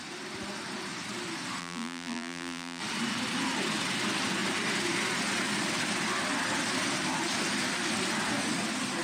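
Steady rushing outdoor noise that grows louder over the first few seconds, with faint, indistinct sounds underneath.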